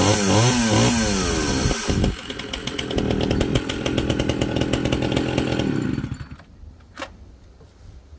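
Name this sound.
chainsaw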